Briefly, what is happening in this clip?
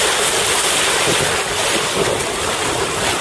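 Wind on a windsurfer's helmet camera microphone, a steady rush over the sound of choppy water.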